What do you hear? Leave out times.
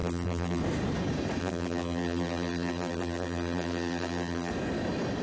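Freight cars of a mixed freight train rolling past close by: a steady loud rumble with the clatter of wheels over the rail joints.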